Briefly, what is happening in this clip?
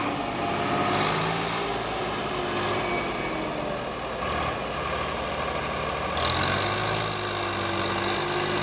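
Swaraj 855 FE tractor's three-cylinder diesel engine running steadily.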